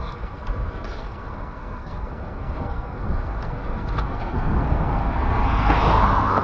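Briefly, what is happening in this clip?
Wind rushing over the microphone of a handlebar-mounted camera on a moving bicycle, a steady low rumble.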